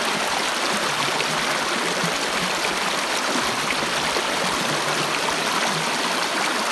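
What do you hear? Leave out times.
Shallow rocky stream splashing and rushing over stones in small cascades, a steady, even water noise.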